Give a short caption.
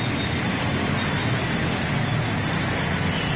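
Steady noise of dense, slow city traffic: many engines running under a crowded road.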